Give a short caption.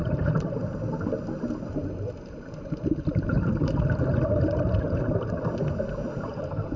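Scuba breathing heard underwater.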